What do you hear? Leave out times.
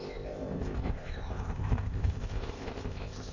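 2000 Toyota Camry Solara's engine heard from inside the cabin under hard acceleration.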